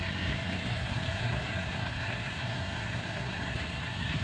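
Large farm tractor's diesel engine idling steadily while the tractor stands still.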